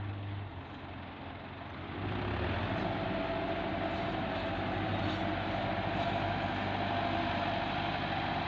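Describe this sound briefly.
Massey Ferguson 385 tractor's diesel engine working hard as it hauls a loaded trolley up out of a dirt pit.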